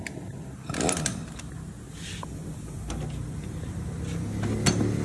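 Pneumatic impact wrench on the clutch centre nut of a Bajaj Pulsar NS200: a few metal clicks about a second in as the socket goes on, then the wrench running with a rising buzz that grows louder toward the end, spinning the nut off to take the clutch out.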